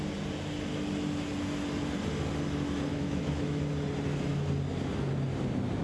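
WaterCar Panther amphibious jeep's V6 engine running steadily at speed on the water, over the rush of spray and wind.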